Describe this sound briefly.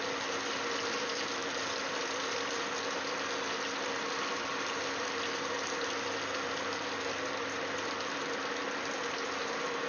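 Cumin seeds and asafoetida frying in hot oil and butter in a non-stick kadai, a steady sizzle at the tempering (tadka) stage, stirred with a silicone spatula. A steady low hum runs underneath.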